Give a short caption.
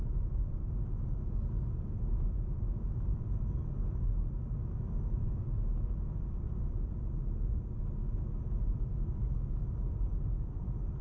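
Volkswagen Golf 7 1.6 TDI's four-cylinder turbodiesel driving at a steady pace: a steady low rumble of engine and road noise.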